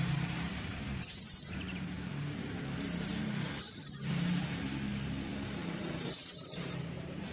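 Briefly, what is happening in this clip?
A young scops owl (celepuk) calling.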